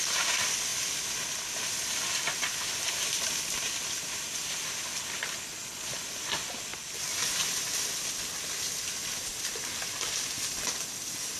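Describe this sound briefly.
A steady high-pitched hiss from the forest, with scattered sharp cracks and snaps as a herd of Asian elephants feeds on bamboo.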